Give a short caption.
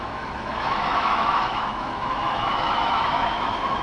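Model Class 37 diesel locomotive hauling a long rake of goods wagons round a curve of track, its motor running and the wheels rolling on the rails.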